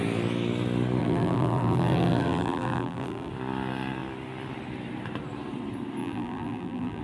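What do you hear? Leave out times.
Motorcycle engines running and revving as bikes ride past.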